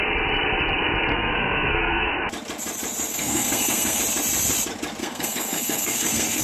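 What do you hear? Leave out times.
Belt-driven grinding wheel running steadily as it grinds the teeth of a bandsaw blade.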